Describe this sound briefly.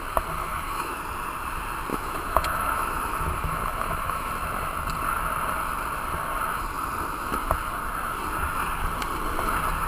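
Skate wheels rolling steadily over pavement, with wind rushing over a camera held close to the ground and a few faint clicks.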